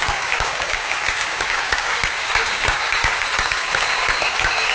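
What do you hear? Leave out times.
Large audience on their feet applauding: sustained clapping from many hands at once.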